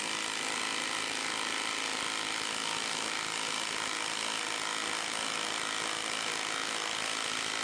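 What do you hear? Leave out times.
Milwaukee M18 2960-20 impact wrench hammering steadily as it drives an 8-inch lag screw into a wooden stump. Its anvil strikes almost every time without skipping.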